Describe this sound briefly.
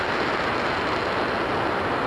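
NASA RS-25 liquid-hydrogen/liquid-oxygen rocket engine firing steadily in a hot-fire test, a continuous dense roar of exhaust noise.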